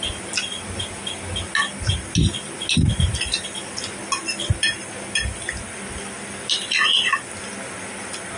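Metal fork clinking and scraping against a plate as noodles are twirled and lifted, a scatter of light sharp clinks with a quick cluster about six and a half seconds in. Two soft low mouth sounds of eating, chewing and slurping noodles, come between one and a half and two and a half seconds in and are the loudest things heard.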